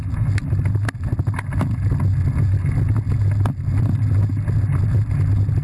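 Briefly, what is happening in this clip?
Steady low rumble of wind buffeting the microphone, with tyre noise and small jolts from a bike riding fast along a rough dirt trail.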